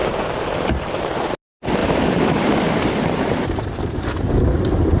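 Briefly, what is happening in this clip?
Heavy rain falling steadily.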